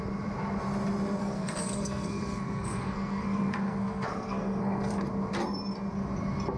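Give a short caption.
Trawler's engine and deck machinery running with a steady low hum, mixed with the rush of the sea along the hull, while the trawl doors are handled at the gallows. A few sharp metallic clanks from the steel warps, chains and trawl door.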